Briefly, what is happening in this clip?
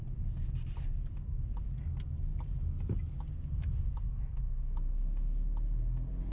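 In-cabin sound of a Volkswagen T-Cross 200 TSI (1.0-litre turbocharged three-cylinder) driving, with steady low road and tyre rumble.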